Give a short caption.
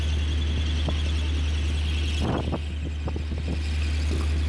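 Steady low drone of a ship's machinery heard on deck.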